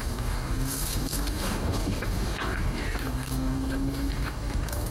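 A person chewing crispy fried potato skins with the mouth closed, giving faint scattered crunches and wet mouth clicks.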